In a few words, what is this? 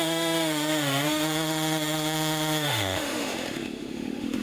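chainsaw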